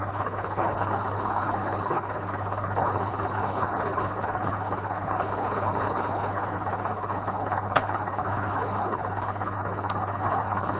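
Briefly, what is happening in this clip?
Vertical milling machine running steadily, its long-series end mill cutting a nylon workpiece that is being turned on a spin indexer.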